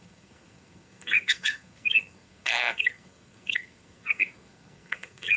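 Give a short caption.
Budgerigar chattering in short bursts of chirps, squawks and clicks with brief pauses between them.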